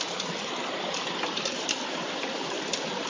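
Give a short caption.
Water gushing steadily down a metal sluice box over its riffles, with frequent small sharp ticks throughout. The flow is one the miner judges unbalanced, with not enough water coming through.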